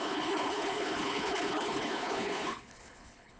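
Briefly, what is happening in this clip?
Handheld MAPP-gas torch lit with a click, its flame running with a loud steady hiss while heating copper fittings for soldering.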